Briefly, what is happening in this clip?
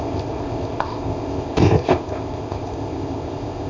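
A spoon stirring a thick cream sauce in a stainless steel skillet.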